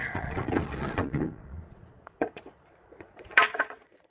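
Wooden board being pulled out and handled: about two seconds of scraping and rubbing, then a few separate knocks and a short clatter about three and a half seconds in.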